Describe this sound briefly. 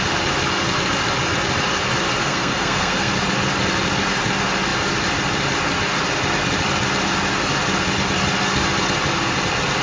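An engine running steadily at idle, an even hum with a constant pitch.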